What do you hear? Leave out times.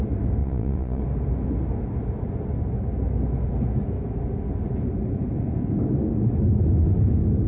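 Tram running along the track.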